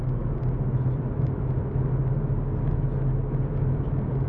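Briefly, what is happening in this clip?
Car driving at motorway speed, heard from inside the cabin: a steady low engine hum over constant tyre and road rumble, with no change in pace.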